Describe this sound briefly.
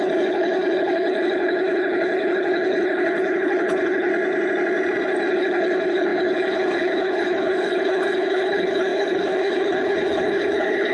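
Radio-controlled model King Tiger tank running: a steady, loud engine-like drone with a whir.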